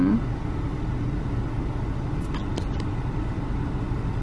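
Steady low rumble of a car heard from inside the cabin, with a brief vocal sound right at the start and a couple of faint clicks about two and a half seconds in.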